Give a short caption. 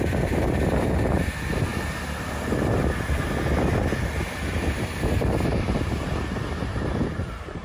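Elizabeth line Class 345 electric train passing close through the platform, its wheels clattering over the rail joints with some wheel squeal.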